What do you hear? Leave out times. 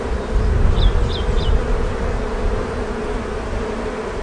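A colony of honeybees humming steadily around an opened hive as a frame of bees is held out. The hum is calm, which the beekeepers take as a sign that there is a queen in the hive.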